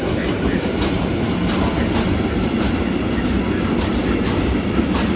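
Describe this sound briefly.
Freight train of double-deck car-carrier wagons rolling past with a steady rumble.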